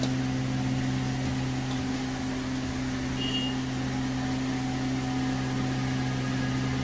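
Steady low hum of a motor or electrical appliance, unchanging throughout, with a couple of faint ticks near the start.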